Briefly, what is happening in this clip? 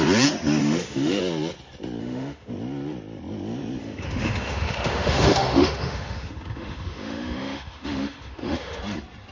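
Enduro dirt bike engine revving up and down under throttle as it climbs a rocky trail, with knocks from the rough ground.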